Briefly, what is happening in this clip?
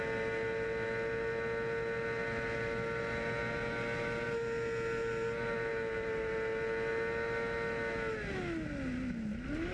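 Racing motorcycle engine held at high, steady revs.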